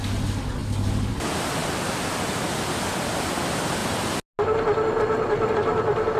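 A canal lock at work. First a boat's engine idles with a low hum. About one and a half seconds in, this gives way to the rush of water pouring out through the lock's sluices. After a sudden cut near the middle, the lock gate's operating machinery runs with a steady mechanical whine.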